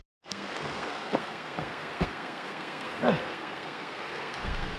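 Heavy rain falling steadily, an even hiss that starts abruptly a moment in, with a few short knocks or drips through it, the loudest about three seconds in.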